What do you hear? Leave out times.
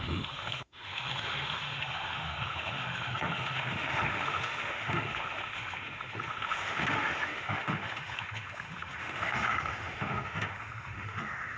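Goat head meat bubbling and sizzling in ghee in an aluminium pot, stirred with a wooden spoon that gives occasional knocks and scrapes.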